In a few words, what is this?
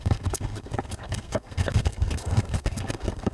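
woodworking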